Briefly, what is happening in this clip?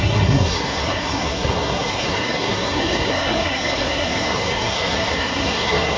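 Airbus A319 jet engines on landing rollout: a steady rushing roar with a faint high whine.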